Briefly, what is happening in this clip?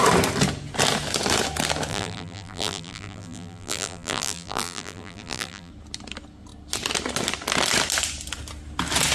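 Clear plastic packaging crinkling and rustling as hands handle bagged parts in a cardboard box.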